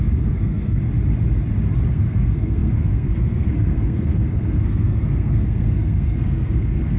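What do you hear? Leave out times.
Steady cabin noise inside a Boeing 737 on descent with its flaps extended: a loud, even low rumble of engines and rushing air, with a faint high steady whine over it.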